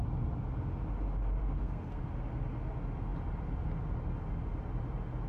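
Low, steady motor-vehicle rumble that comes up at the start and is loudest about one and a half seconds in.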